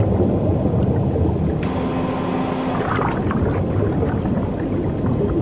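Underwater ambience: a steady, low wash of water noise with faint bubbling crackles.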